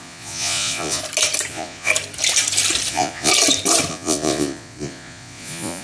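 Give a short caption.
Water-thinned barbecue sauce glugging and splashing out of an upturned plastic bottle into a stainless steel mixing bowl, in irregular spurts.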